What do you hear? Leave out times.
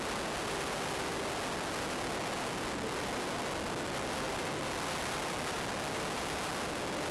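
Steady, loud rushing of air over the onboard camera's microphone on a flying RC Wot 4 model plane, with no clear engine note standing out.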